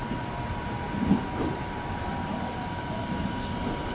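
JR East 209 series electric multiple unit running into the station as it arrives at the platform, a steady rumble of wheels on rail and traction noise. A steady high-pitched tone sounds behind it.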